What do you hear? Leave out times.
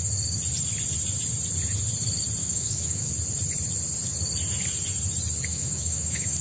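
Insects, likely crickets, trilling in a steady high drone.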